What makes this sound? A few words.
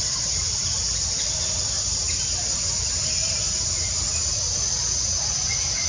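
insects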